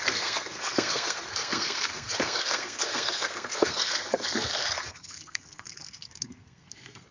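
Rainwater being bailed by hand out of a wooden boat and flung overboard: a quick run of splashes, about two a second, that stops about five seconds in.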